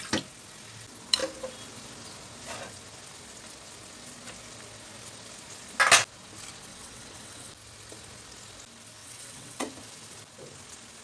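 Water being poured into a steel wok, stopping just after the start, then a few short knocks in the pan as food is put in. The loudest comes about six seconds in.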